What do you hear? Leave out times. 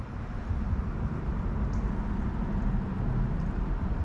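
Wind buffeting the microphone: a steady low rumble with no pauses. A few faint, short, high chirps come through it now and then.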